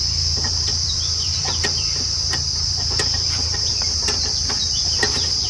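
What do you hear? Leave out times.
Steady high chirring of crickets over a low steady hum.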